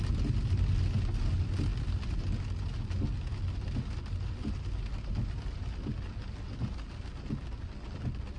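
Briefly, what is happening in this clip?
Rain falling on a moving car.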